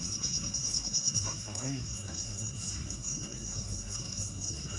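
Crickets chirping steadily, with a fast pulsing trill in the first second and a half.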